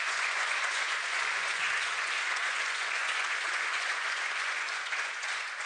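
Audience applauding: a large crowd clapping steadily, starting to die away near the end.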